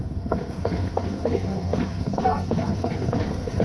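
Footsteps of a marching band walking on pavement: a quick, loose run of light clicks, about four a second, with faint voices underneath.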